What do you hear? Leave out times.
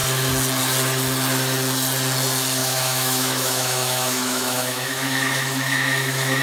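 DeWalt random orbit palm sander starting up and running steadily while sanding a wooden axe handle with coarse 60-grit paper.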